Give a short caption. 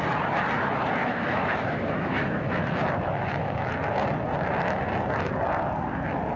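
Jet engine noise from F-15 Eagle fighters flying past, a loud, steady rushing rumble.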